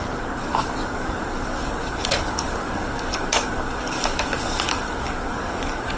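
A few faint, sharp clicks and crinkles of a plastic heat transfer vinyl carrier sheet being handled and tried for peeling, scattered over a steady low room hiss.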